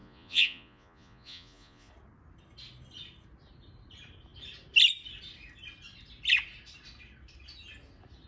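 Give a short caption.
A small flock of budgerigars chirping and chattering: a steady run of short, high chirps, with a few sharp, louder calls standing out.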